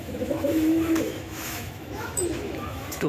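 A bird cooing: one low, drawn-out coo of about a second and a half, then a shorter one a little before the end.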